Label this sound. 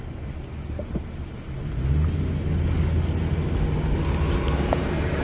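car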